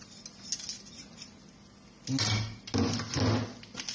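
Kitchen dishes and cookware being handled: quiet with faint ticks at first, then a few sharp clattering knocks over the last second and a half.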